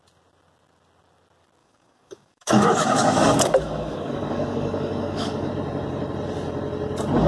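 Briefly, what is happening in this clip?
Ford Fiesta engine starting from cold with a newly fitted coolant temperature sensor. After a few clicks and a short silence.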